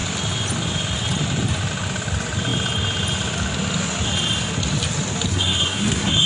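Wind rumbling on the microphone of a moving bicycle, over steady road traffic noise. Short high chirps come and go several times.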